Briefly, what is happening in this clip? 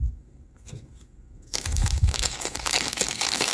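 Foil wrapper of a basketball trading-card pack crinkling and tearing open.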